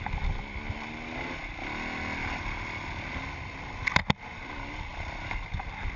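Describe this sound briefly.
Yamaha WR450F's single-cylinder four-stroke dirt-bike engine under race throttle, its pitch rising and falling over and over as the rider gets on and off the gas. A few sharp knocks come through along the way.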